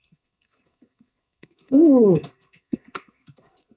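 A few faint computer-keyboard key clicks from typing, mostly in the second half. About two seconds in comes one short, louder vocal sound lasting about half a second.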